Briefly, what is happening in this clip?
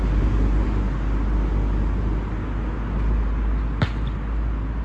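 Steady outdoor rumble and hiss that slowly grows louder.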